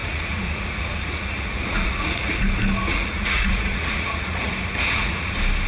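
Kawasaki W650's air-cooled parallel-twin engine idling with a steady low rumble, with a few sharp clicks about three seconds in.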